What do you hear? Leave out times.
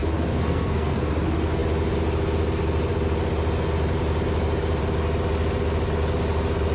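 Ursus C-330's two-cylinder diesel engine running steadily under load while pulling a potato digger, heard from the driver's seat.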